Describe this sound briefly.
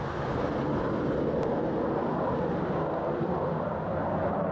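Jet aircraft flying past overhead.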